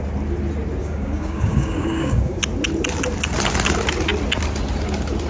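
Domestic pigeons cooing repeatedly. About two and a half seconds in comes a quick run of sharp clicks lasting a couple of seconds.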